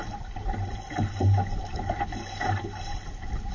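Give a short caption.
Water slapping and splashing against the hull of a small SCAMP sailboat under way, with irregular low knocks.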